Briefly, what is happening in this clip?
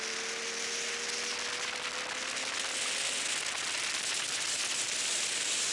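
Sport motorcycle engine heard on board at speed under heavy wind rush on the microphone.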